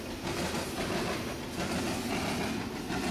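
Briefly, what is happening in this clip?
Double-stack intermodal well cars rolling past with a continuous loud clatter of steel wheels, pounding rhythmically as they cross a railroad diamond crossing.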